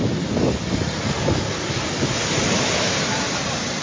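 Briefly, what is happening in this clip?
Storm waves breaking over a seafront breakwater and washing across a flooded road, a steady rush of surf with wind buffeting the microphone.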